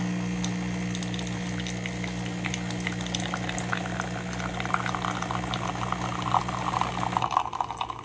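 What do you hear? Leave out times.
Café Affetto automatic espresso machine's pump humming steadily as it pours water from its spout into a glass mug, the splashing rising in pitch as the mug fills.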